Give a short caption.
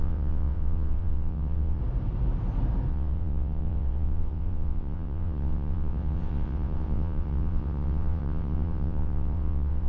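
A car driving steadily along a road: a constant low rumble of road and wind noise.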